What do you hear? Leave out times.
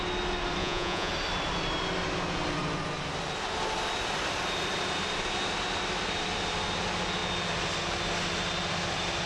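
Heavy diesel harvest machinery running at work, its engine tones shifting and gliding.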